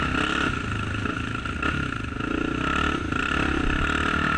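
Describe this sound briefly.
Honda XR enduro motorcycle's single-cylinder four-stroke engine under way on a rough dirt track, revving up and easing off with the throttle, with frequent knocks and rattles from the bike going over stones and ruts.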